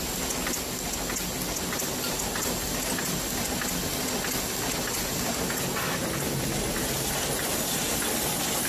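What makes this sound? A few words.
printing press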